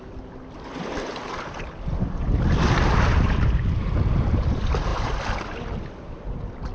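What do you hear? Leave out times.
Small waves washing and splashing against a rocky shoreline, with wind buffeting the microphone.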